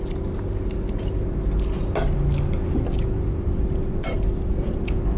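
Forks and spoons clinking and scraping against plates as food is served and eaten, with a few sharp clinks, the loudest about one and a half and four seconds in. A steady low hum runs underneath.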